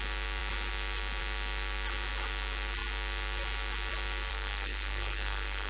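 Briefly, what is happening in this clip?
Steady electrical mains hum and buzz with background hiss, a constant drone of many evenly spaced overtones that does not change.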